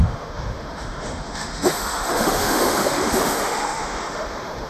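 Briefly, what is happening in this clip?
Shallow seawater washing and lapping over a reef flat, with wind on the microphone.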